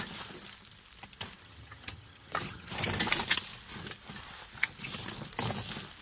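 A Thule König XG-12 Pro snow chain being pulled over a car tyre by hand: irregular bursts of rustling and crunching with light clinks of chain links.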